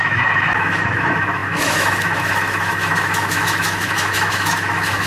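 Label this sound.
rice pouring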